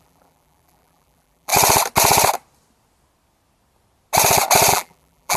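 Airsoft electric rifle (AEG) firing short full-auto bursts of rapid clicks, mostly in pairs: two bursts about two seconds in, two more about a second later than halfway, and another pair starting near the end.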